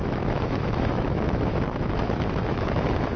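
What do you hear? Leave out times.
Heavy, steady wind noise buffeting a GoPro microphone on a Harley-Davidson motorcycle riding at highway speed.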